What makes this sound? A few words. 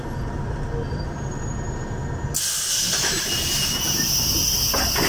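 bus door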